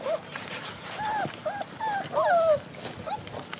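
F1B labradoodle puppies whining and yipping: a run of short, high cries that bend in pitch, about one every half second, with two overlapping near the middle.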